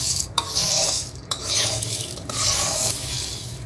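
A metal spoon stirring and scraping split lentils around a kadai as they roast, the grains rustling against the pan. It comes in about four sweeps, roughly one a second.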